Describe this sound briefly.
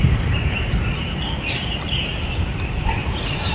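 Outdoor ambience: birds chirping here and there over a steady low rumble.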